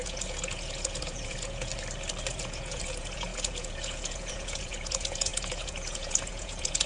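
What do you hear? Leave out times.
Water trickling steadily into a small garden pond, with a constant light splashing and crackle.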